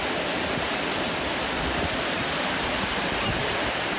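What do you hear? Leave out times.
Heavy rain falling on corrugated metal roofs: a dense, steady hiss of drops that holds at the same strength throughout.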